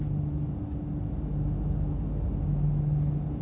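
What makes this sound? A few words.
train door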